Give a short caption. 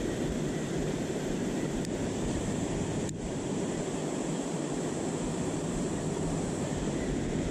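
Shallow river water rushing steadily over rocks and riffles close by.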